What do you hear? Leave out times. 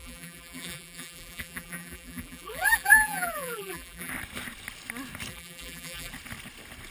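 River rapids splashing and rushing around a kayak hull as it is paddled, a steady low water noise.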